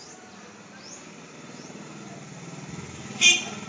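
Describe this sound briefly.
A small engine runs steadily in the background as a low hum.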